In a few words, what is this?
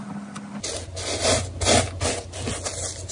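bread crumbs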